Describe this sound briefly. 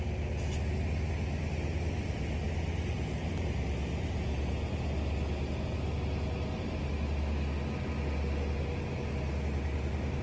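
SRT Hitachi diesel-electric locomotive 4511 pulling a long passenger train away from a station, its diesel engine running loudly with a deep, steady drone as it comes up and passes.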